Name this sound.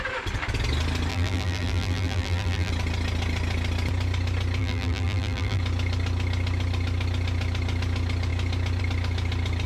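tractor engine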